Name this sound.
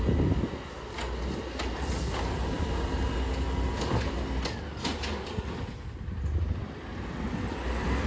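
garbage truck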